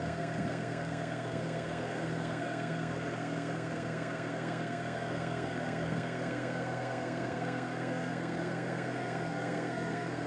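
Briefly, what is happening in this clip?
Honda Giorno 49cc four-stroke scooter engine running steadily at an even, unchanging pitch.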